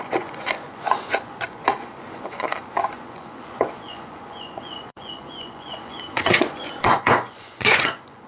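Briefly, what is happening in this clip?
Wood chisel paring a hinge mortice in the edge of a wooden box by hand: irregular small cuts and scrapes of steel on wood.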